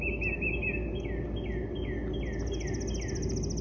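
A songbird singing a series of downward-slurred whistled notes, quick at first and then spaced out. About two seconds in, a higher, rapid trill joins it. Underneath is a steady low background rumble.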